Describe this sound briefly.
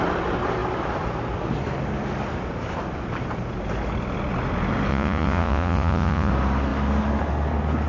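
Traffic on a snow-covered street: vehicles pass one after another, each swelling up and fading, their tyres running through packed snow and slush.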